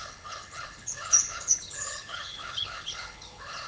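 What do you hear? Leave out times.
Domestic hens calling over and over in a barn, the drawn-out cackling pre-laying call of hens wanting to lay.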